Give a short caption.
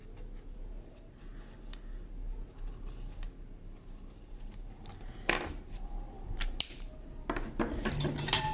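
Small clicks, taps and scratches of hands working a keyboard circuit board and its Pro-Micro socket pin legs on a wooden table. A few sharper clicks stand out.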